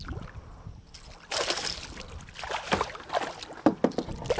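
A hooked largemouth bass splashing and thrashing at the water's surface right beside a kayak. A burst of splashing comes about a second in, followed by a run of sharp, irregular splashes and knocks.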